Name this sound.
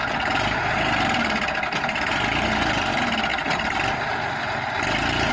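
tractor engine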